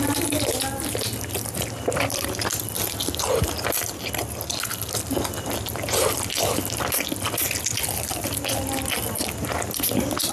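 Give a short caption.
Close-miked eating sounds: chewing chicken curry and rice, with a steady irregular run of quick wet mouth clicks and smacks.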